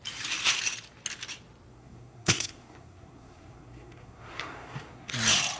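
Poker chips clattering on a card table: a few short clatters in the first second and a half, then a single sharp click about two and a half seconds in. A short breathy rush comes near the end.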